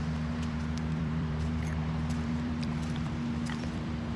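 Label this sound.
engine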